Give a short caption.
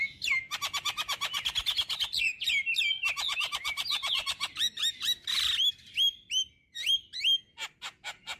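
Male Javan myna singing a varied string of whistles, chirps and fast clicking rattles.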